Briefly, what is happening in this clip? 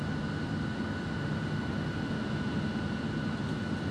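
Steady cabin noise of a jet airliner on its landing approach: a deep, even rush of engine and airflow, with a thin steady whine above it.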